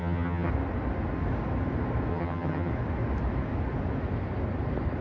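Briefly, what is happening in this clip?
Steady low rumble of distant city traffic.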